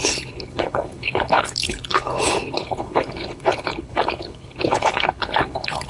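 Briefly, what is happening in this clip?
Close-miked mouth sounds of eating black bean sauce noodles (jjajangmyeon) with chopsticks: slurping strands in and chewing, a dense irregular run of wet smacks and bites with brief pauses.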